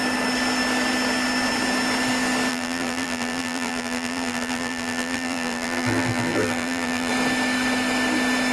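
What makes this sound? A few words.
machine hum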